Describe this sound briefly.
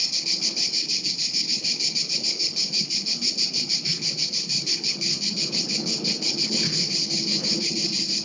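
Dense chorus of singing insects.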